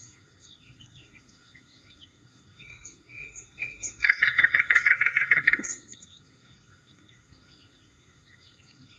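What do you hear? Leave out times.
Wild songbirds singing.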